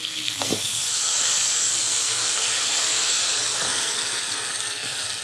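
Water poured into a hot kadai of spice paste frying in oil, setting off a hiss and sizzle that swells about a second in and slowly eases off.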